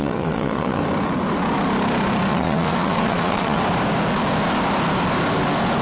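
Several caged dirt-track racing karts running their small engines at high revs as the pack laps the oval. The sound is loud and steady, with the engines overlapping.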